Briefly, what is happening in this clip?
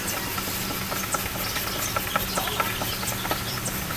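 Hand sanding of a car's painted panel with a small sanding block: a faint, scratchy rubbing made of many small ticks, flattening runs in the clear coat. A steady low hum runs underneath.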